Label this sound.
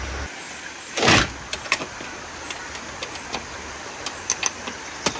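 knocks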